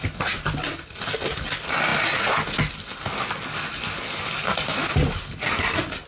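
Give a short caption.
Cardboard box and packing insert scraping and rustling as they are pulled open by hand, with plastic wrap crinkling and a series of knocks.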